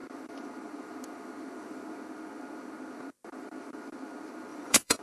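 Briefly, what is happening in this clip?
Steady hum and hiss of background noise on the audio feed.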